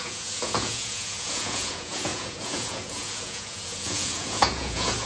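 Shredded zucchini with dried shrimp sizzling in a wok, hissing with steam as just-added cooking wine boils off while the wok is tossed over a high gas flame. A few sharp metal knocks of the ladle against the wok, near the start, about half a second in, and about four and a half seconds in.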